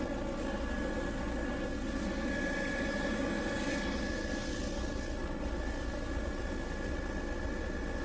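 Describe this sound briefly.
Steady drone of a low-flying survey aircraft's engine, heard on board, with a thin steady whine over it.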